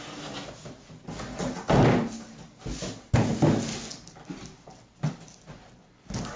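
Large corrugated cardboard moving box being turned over and set down on a wooden bench, its flaps folded open, with a few hollow thumps: the loudest about two seconds in, another a second or so later, and one near the end, between scraping and rubbing of cardboard.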